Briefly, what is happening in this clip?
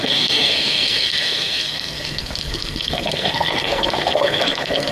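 Scuba breathing heard underwater.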